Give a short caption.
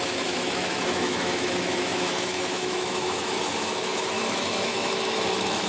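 Sanyo SC-A7AX 1200 W bagged upright vacuum cleaner running at maximum motor speed, pushed back and forth over carpet as it picks up scattered rice and porridge oats.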